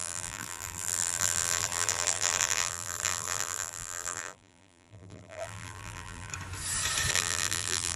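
Flat scraper cutting a spinning wooden vase on a wood lathe: a steady rasping hiss of steel shaving the wood over the low hum of the lathe. The sound breaks off for about half a second near the middle, then the cut picks up again louder.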